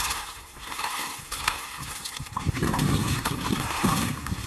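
Shallow pond water splashing and sloshing as a person wades and bends down into it, with scattered small splashes, heavier about halfway through.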